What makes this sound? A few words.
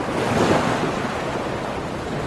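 ocean waves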